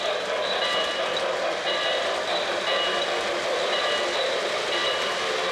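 O-scale model freight cars rolling past on three-rail track with a steady rumble and rattle. A high pitched beep repeats about once a second over it.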